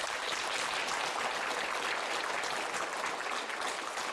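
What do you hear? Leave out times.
Studio audience applauding.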